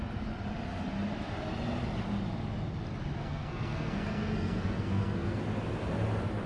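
Street traffic: a steady rumble of vehicle engines and tyres, with a low engine hum that swells a little past the middle.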